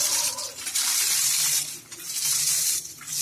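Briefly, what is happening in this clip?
Crisp deep-fried papdi puris being crushed and broken by hand over a steel plate.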